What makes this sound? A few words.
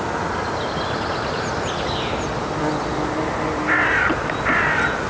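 crow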